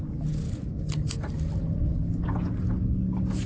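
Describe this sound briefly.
Steady low motor hum from the boat, with a few sharp clicks from a baitcasting reel.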